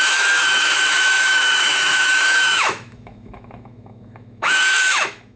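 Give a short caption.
Made By Me toy pottery wheel's small electric motor running under foot-pedal control, a steady high whine that wavers slightly in pitch.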